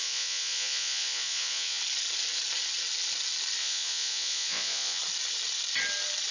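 Cubes of beef sizzling as they brown in hot oil in a stainless steel pot, a steady frying hiss. A wooden spoon stirs them, with a knock about four and a half seconds in and a short ringing clink about a second later.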